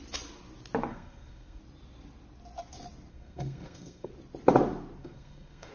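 A few short knocks and clicks of a drinking glass and a roll of masking tape being handled on a tabletop while thread is taped to the glass. The loudest knock comes just before four and a half seconds in.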